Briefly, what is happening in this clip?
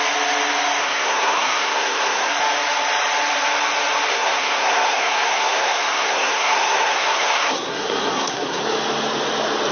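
Steady whirring hiss of a fan or blower running.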